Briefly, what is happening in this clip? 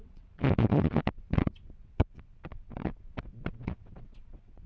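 Handling noise on a handheld phone's microphone as it is moved about: an irregular string of loud rubbing and scraping noises, heavy in the low end.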